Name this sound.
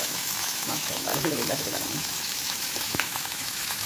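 frying meat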